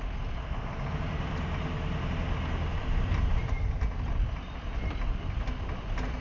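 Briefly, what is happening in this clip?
Sportsmobile camper van driving slowly along a rough dirt track, its engine and tyres a steady low rumble that rises and falls with the throttle, heard from a camera on the roof.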